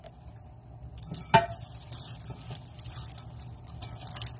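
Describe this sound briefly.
Hands packing stuffing into a turkey in a roasting pan: soft squishing and rustling.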